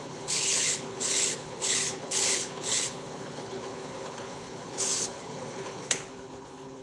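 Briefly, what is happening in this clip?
Drill press running with a flexible sanding pad in its chuck, a steady motor hum.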